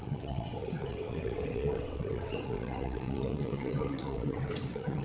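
Scattered small, sharp clicks and taps from a budgerigar's beak in its cage, about nine over a few seconds at uneven intervals, over a steady low electrical hum.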